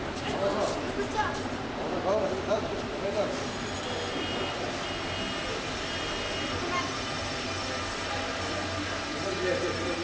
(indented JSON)
{
  "title": "Hôtel de Ville L. Pradel, Lyon, France - Métro lyonnais",
  "date": "2003-09-30 13:40:00",
  "description": "Près du distributeur de ticket dans le métro . Arrivée départ des rames, bruits du distributeur pas des passants. Extrait CDR gravé en 2003.",
  "latitude": "45.77",
  "longitude": "4.84",
  "altitude": "182",
  "timezone": "Europe/Paris"
}